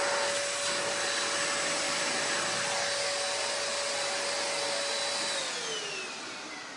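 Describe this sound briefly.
Euro Fine EF6239 1000-watt handheld vacuum cleaner motor.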